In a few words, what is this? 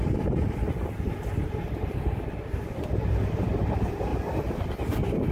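boat engine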